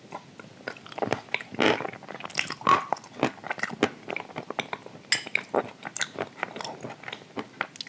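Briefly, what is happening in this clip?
Close-miked eating of a creamy dessert: soft chewing and wet mouth clicks, with the occasional click of a metal spoon in a glass.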